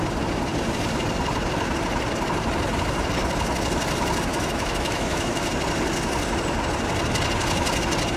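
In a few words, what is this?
diesel locomotive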